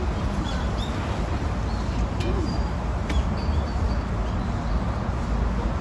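Outdoor ambience: small birds give short, scattered chirps over a steady low rumble, with two sharp clicks about a second apart near the middle.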